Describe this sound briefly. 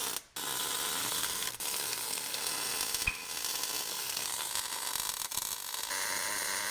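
MIG welding arc in short-circuit transfer mode, a steady crackling hiss.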